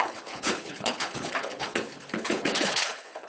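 Clatter of foosball play on Bonzini tables: many sharp clacks and knocks a second as the ball hits the players and walls and the rods knock in their bearings.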